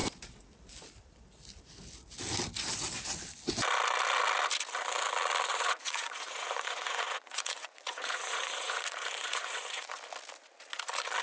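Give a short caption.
Green abrasive scouring pad scrubbing over small black-painted metal label-holder pulls in quick back-and-forth strokes, scuffing the fresh paint.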